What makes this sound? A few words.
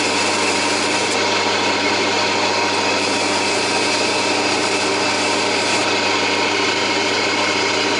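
belt grinder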